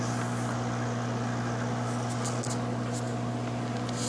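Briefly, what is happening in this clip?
Steady electrical hum from aquarium equipment running, with a few faint clicks.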